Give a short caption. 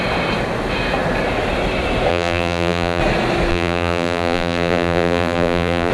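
Road and engine noise inside a car's cabin in slow freeway traffic.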